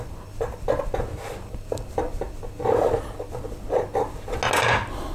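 Kitchen knife cutting around the inside of a slice of bread on a wooden cutting board, an irregular run of small scratching and crunching sounds as the blade goes through the crust and crumb, with one louder scrape near the end. The soft crumb is being cut out of the slice.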